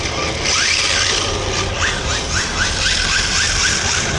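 Electric motor of a radio-controlled car whining up in short, quick throttle blips, about three or four a second, over a steady hiss.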